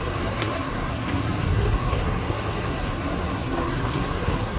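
Wind rushing and buffeting the microphone in a thunderstorm's inflow: a steady, uneven low rumble with a faint steady tone and a few light clicks.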